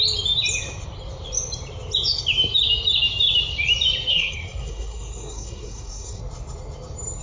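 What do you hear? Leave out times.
Green woodpecker nestlings begging from the nest hole while being fed.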